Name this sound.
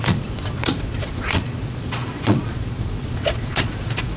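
trading cards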